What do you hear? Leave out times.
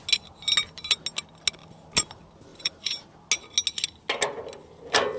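Steel tools and fittings clinking and knocking against the steel tine mechanism: a run of sharp, ringing metallic clinks.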